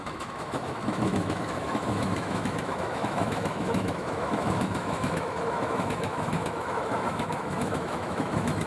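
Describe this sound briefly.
Suburban electric multiple unit approaching, growing steadily louder.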